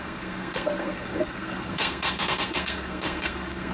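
A quick run of sharp clicks, about eight within a second, starting about two seconds in, with a few fainter single ticks before and after.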